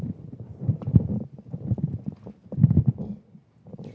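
Handling noise on a handheld audience microphone: a run of irregular low thumps and knocks as the mic is picked up and moved, stopping about three and a half seconds in.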